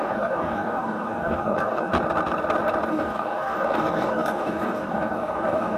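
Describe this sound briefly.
A 7¼-inch gauge live steam model of a German Class 23 locomotive running, heard up close beside its cylinder and running gear: a steady mechanical clatter and hum with a few faint clicks and no break.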